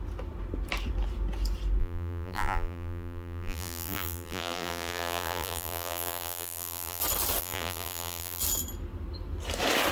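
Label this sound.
coffee beans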